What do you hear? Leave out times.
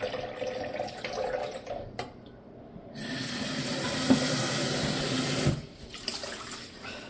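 Kitchen tap running into a cooker pot in two short spells while rice is rinsed by hand, washing off the white starch, with water sloshing and being poured off in between.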